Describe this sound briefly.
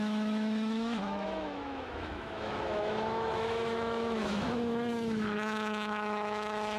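M-Sport Ford Fiesta WRC rally car's turbocharged four-cylinder engine at full throttle. The revs climb and drop sharply at gear changes several times.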